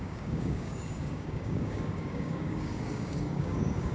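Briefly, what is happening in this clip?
City road traffic.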